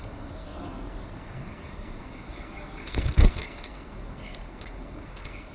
Soundscapes > Nature
Eurasian Blue Tit Call and Wing Sounds
Eurasian blue tit (Cyanistes caeruleus) calls and flies around the microphone. The call can be heard first and then the wings of the bird. Recorded with an unattended setup: Zoom H1essential and clippy mic.